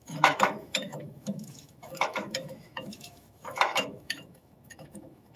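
A string of irregular metallic clicks and clinks from a wrench working the heat-loosened leaf spring shackle bolt as it is twisted out of its rubber bushing.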